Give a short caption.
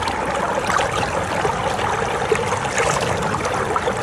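Running water trickling steadily, with occasional light clinks, as dishes are washed under it.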